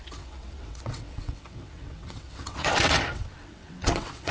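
Handling noise close to the microphone: a loud bump with a brief rustle about three seconds in, then two lighter knocks near the end, over a faint low hum.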